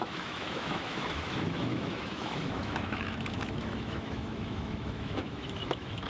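Wind buffeting the microphone over a low, steady engine hum, with a few light knocks.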